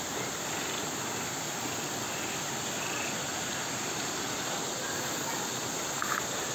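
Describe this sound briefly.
Steady rush of a small stream running over rocks.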